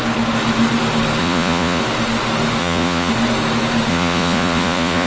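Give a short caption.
A steady mechanical hum with an even background hiss, unchanging throughout.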